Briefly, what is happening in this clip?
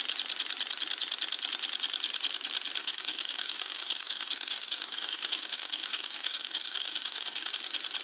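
A homemade two-cylinder solenoid engine running steadily. Its 12-volt long-stroke solenoids, push rods and roller rockers make a fast, light, even clatter.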